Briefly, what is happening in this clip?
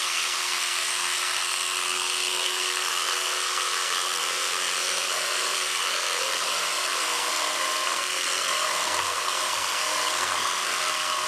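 Jigsaw fitted with a thin scrolling blade running steadily while cutting curves along a traced line in 3/16-inch luan plywood.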